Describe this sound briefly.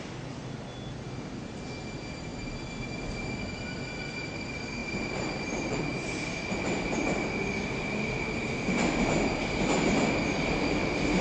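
Moscow Metro 81-760/761 "Oka" train pulling out of a station: a steady high whine from its electric drive as it gets moving, and wheel and rail noise building up as the cars run past.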